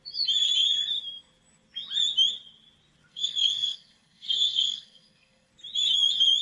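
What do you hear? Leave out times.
Pine grosbeak calls.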